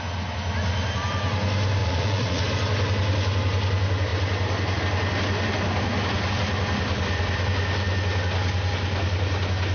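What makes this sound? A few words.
passenger train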